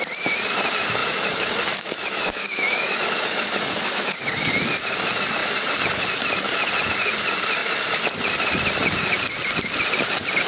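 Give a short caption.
Electric motor and gearbox of an HPI radio-controlled rock crawler whining as it drives.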